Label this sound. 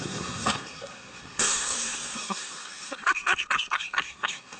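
ATV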